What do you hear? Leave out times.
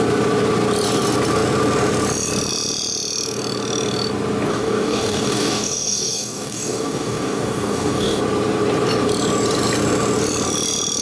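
An Abrasive Machine Tool Co. 3B surface grinder runs with a steady motor and spindle hum while its 12-inch wheel grinds a steel knife blank in passes.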